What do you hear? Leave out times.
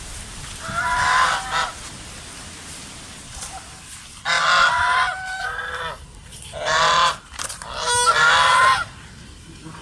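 A flock of white domestic geese honking in irregular bouts of several calls each, with short pauses between bouts.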